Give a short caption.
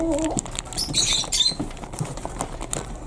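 Small clear plastic bag crinkling and rustling in the fingers as it is picked and pulled open, with many small clicks and several short, higher rustles.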